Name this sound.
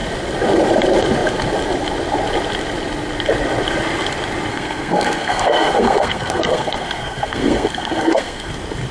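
water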